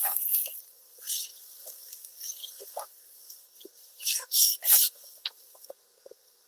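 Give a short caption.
Sheet of copy paper being pressed and rubbed by hand onto ink-covered plastic wrap.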